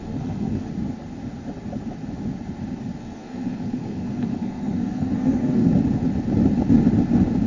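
Steady low background rumble that wavers in level, with no distinct events or animal sounds.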